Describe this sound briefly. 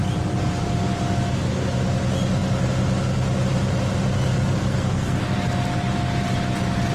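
A VDL DB250 double-decker bus with a Voith automatic gearbox, heard from inside the passenger saloon while under way: a steady engine and drivetrain drone with thin whining tones that shift in pitch.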